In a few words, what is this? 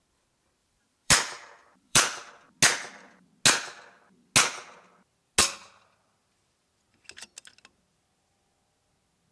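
air rifle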